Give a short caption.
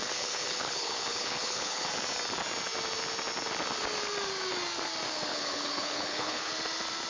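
Kawasaki ZZR1400's inline-four engine heard onboard at track speed, its note rising and falling over and over as the rider accelerates, brakes and changes gear. A heavy rush of wind noise lies over it.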